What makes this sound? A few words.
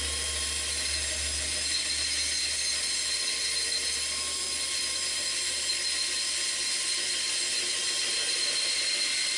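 bandsaw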